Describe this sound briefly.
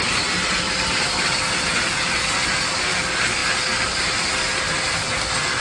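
Battery-powered TrackMaster Duck toy train running steadily, its small electric motor and plastic gears driving it along the track as it pulls coaches.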